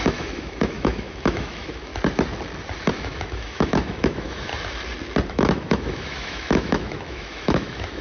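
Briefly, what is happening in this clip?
Fireworks display: a rapid barrage of aerial firework bursts.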